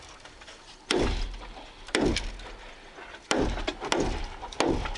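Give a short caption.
Blade chopping off the protruding ends of woven bamboo strips against bamboo poles, with the stiff strips rustling: a long string of sharp wooden clicks and snaps.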